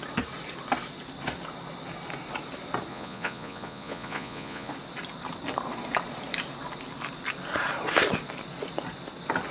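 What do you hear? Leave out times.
Close-miked chewing and mouth sounds of eating pressed pork slices and spicy cold noodles.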